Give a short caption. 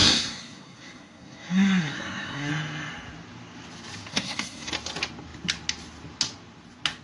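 Handling noises at a desk.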